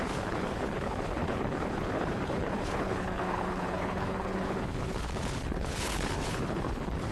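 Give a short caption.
Loud, constant rushing wind noise on an FPV model plane's onboard microphone in flight, with the faint steady hum of its electric motor and propeller underneath.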